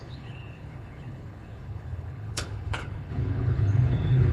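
Outdoor ambience: a few faint bird chirps early on, two sharp clicks about two and a half seconds in, then a low hum that grows louder toward the end.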